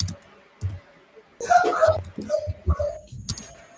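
Irregular clicks and light taps, several a second, with a short stretch of faint, indistinct voice in the middle.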